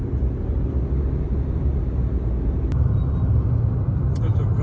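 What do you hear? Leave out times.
Steady low rumble of road and engine noise inside a car's cabin while driving at highway speed.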